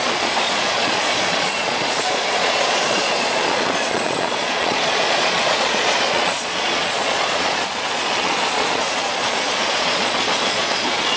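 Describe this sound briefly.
Steel-wheeled coal hopper cars of a freight train rolling past close by: a steady, loud rumble and rattle of wheels on rail, with a few clicks over rail joints.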